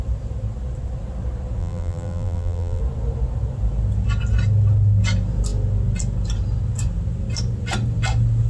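A run of about a dozen small, sharp, irregular clicks starting about four seconds in, like metal feeding tongs clicking, over a low steady hum.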